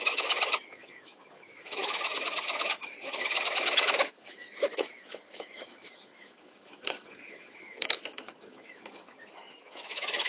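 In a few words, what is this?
bamboo scraping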